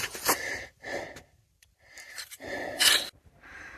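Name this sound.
breathing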